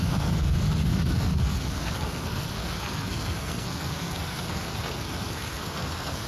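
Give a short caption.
Heavy cloudburst of rain mixed with small hail pelting a paved lot, a steady dense hiss throughout.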